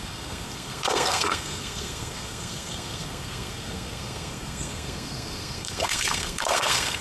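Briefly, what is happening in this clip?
A hooked F1 carp splashing at the surface of the water while it is played on a pole. There are five short splashes at uneven gaps.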